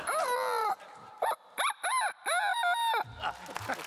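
A person mimicking a chicken into a microphone. It is a run of pitched, gliding calls: a few short ones, then a longer drawn-out call just after three seconds.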